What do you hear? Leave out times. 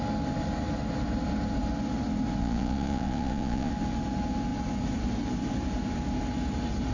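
Vacuum sweeper truck running its engine and suction system: a loud steady whine over a low drone.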